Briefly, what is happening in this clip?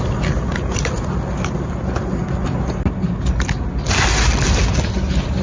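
Thin plastic bag crinkling and rustling as a macaque rummages in it for snack sticks, with scattered clicks and crackles.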